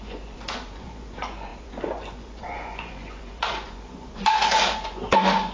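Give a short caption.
A man drinking a whey protein shake from a plastic shaker bottle.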